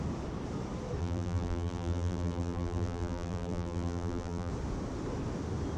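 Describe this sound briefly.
Whitewater rushing through the channel of a river rapids raft ride, a steady, unbroken wash of churning water.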